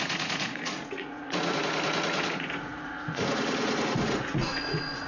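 Strowger step-by-step switches in an electromechanical telephone exchange clattering as they step to pulse-dialled digits. Three bursts of rapid, even clicking at about ten a second, one per dial pulse.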